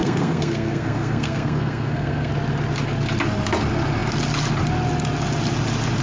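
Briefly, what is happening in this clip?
Kubota SVL90-2 compact track loader's diesel engine running under hydraulic load.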